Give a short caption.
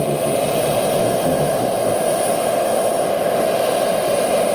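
Large-scale RC MH-53 helicopter running under its JetCat PHT 3 turbine: a steady turbine hiss mixed with main and tail rotor noise as it flies.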